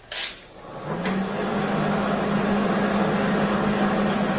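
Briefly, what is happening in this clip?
MIG welding.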